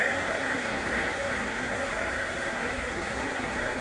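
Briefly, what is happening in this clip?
Steady hiss and low hum from a stork-nest webcam's outdoor microphone at night.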